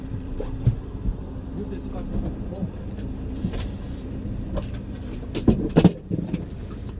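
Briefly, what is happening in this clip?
Boat outboard motor running steadily at low speed, a constant low hum.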